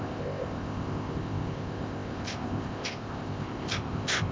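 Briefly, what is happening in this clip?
Steady low rumble of street traffic. Short, sharp hissing sounds come in pairs several times over it.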